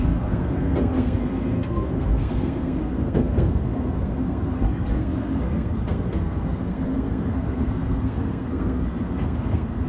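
Moka Railway diesel railcar running along single track, heard from inside at the front of the car: a steady engine drone over wheel rumble, with a few rail-joint clicks.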